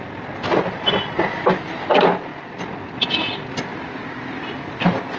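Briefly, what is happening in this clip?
Household floor-cleaning clatter: scattered sharp knocks, taps and light clinks of a broom and small objects being picked up from a tiled floor.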